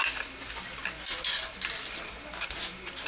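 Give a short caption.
Wooden chair parts clicking and knocking together as turned spindles and the back rail are dry-fitted into a chair's back leg.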